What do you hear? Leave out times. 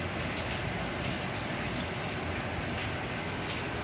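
Steady, even hiss with scattered faint ticks, with a rain-like character.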